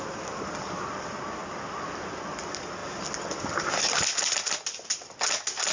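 A quick, irregular run of about a dozen sharp clicks and clacks, starting about three and a half seconds in and lasting about two seconds. Before them there is only a faint steady hiss.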